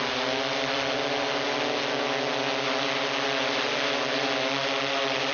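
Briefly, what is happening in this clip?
DJI Matrice 30T quadcopter's motors and propellers spin up suddenly.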